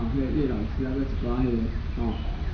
Missionary, Bird sound, Traffic sound
18 April 2017, ~11:00